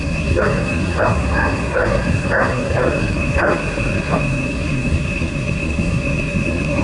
the dogs of a nearby farm went crazy about something, some from the village responded
(Sony PCM D50, Primo EM172)